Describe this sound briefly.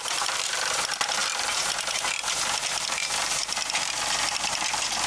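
PTO-driven manure spreader running: its drive chains, sprockets, gears and cam clatter and rattle steadily as they turn the rear auger and the floor conveyor. A tractor engine idles beneath the rattle.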